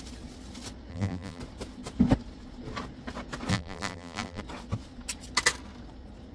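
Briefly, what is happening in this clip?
Household cleaning sounds.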